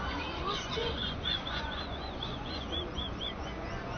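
Trackside ambience beside stationary passenger trains: a steady low hum with faint distant voices, and a quick run of about ten high chirps in the middle.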